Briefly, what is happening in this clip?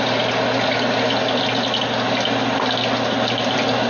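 Hot oil sizzling steadily in a small saucepan as food deep-fries.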